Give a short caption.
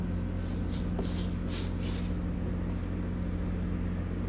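Fillet knife scraping along the skin of a sauger fillet in runs of quick strokes as the skin is cut away, over a steady low hum.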